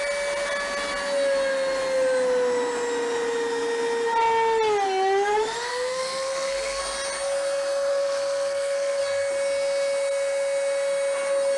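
Flex-shaft rotary tool with a thin drill bit running at high speed with a steady whine, drilling pilot holes in thin plywood so the screws won't split it. About five seconds in, the pitch dips briefly and then comes back up.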